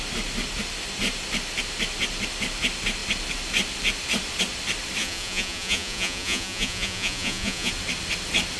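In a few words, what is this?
pen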